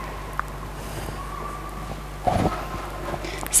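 Steady low hum of an amplified sound system over faint room noise, with a short muffled noise about two and a half seconds in. A voice starts speaking right at the end.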